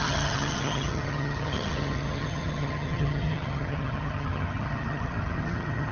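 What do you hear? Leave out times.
ČD class 754 diesel locomotive running as it brings a passenger train along the platform.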